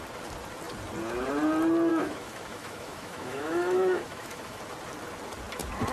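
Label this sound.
cow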